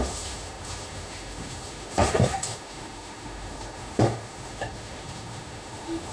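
Kitchen utensils knocking against cookware: four sharp knocks, two of them close together about one and a half seconds in, over a steady hiss.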